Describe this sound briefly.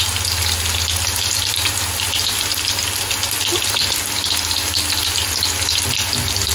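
Breadcrumb-coated chicken and noodle kebabs deep-frying in hot oil in a karahi: a steady sizzle dotted with fine crackles and pops, over a steady low hum.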